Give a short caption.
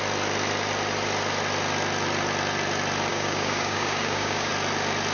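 Mighty Mite band sawmill's engine running steadily under load as the band blade rips through an Alaska yellow cedar cant, with a continuous sawing hiss.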